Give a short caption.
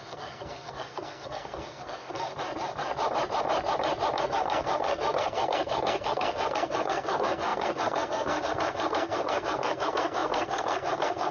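Fleshlight Launch stroker running, its motor driving the sleeve carriage up and down with a fast, even mechanical rhythm.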